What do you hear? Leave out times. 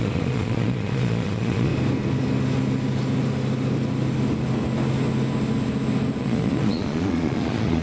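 JR West KiHa 47 diesel railcar running, its diesel engine a steady hum.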